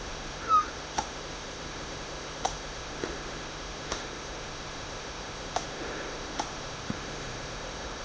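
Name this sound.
computer mouse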